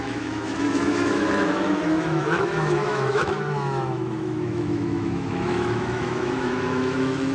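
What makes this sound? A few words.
engine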